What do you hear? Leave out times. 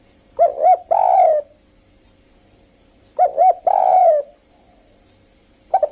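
Spotted dove cooing its 'kuk-kuk' call, the call used to lure spotted doves.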